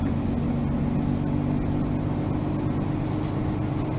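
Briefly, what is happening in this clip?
Interior ride noise of a 2008 Mercedes-Benz Citaro G articulated bus with a ZF Ecomat automatic gearbox: the diesel engine and driveline rumble steadily, with the engine note rising and falling as it pulls, and the cabin fittings give a few short rattles.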